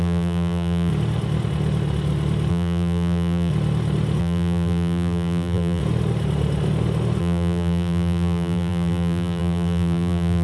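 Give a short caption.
Kawasaki ZX-14R's inline-four idling steadily through an aftermarket Brock's exhaust, a deep, even note with no revving.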